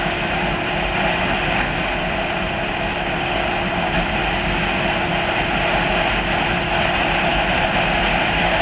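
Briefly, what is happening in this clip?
Steady rush of wind and road noise from a vehicle travelling at road speed, with its engine running underneath.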